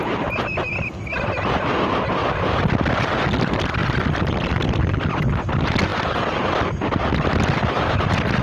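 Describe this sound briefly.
Wind buffeting the microphone of a phone carried on a moving electric unicycle: a steady rush of noise strongest in the low end.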